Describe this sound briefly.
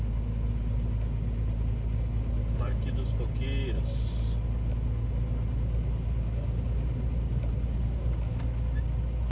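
Heard from inside a truck cab on the move, the diesel engine keeps up a steady low drone over road noise.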